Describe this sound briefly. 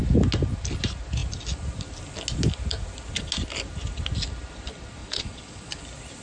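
Small metal clicks and scrapes of a hand tool working the snap ring out of its groove inside a hydraulic cylinder's gland end, over low handling noise.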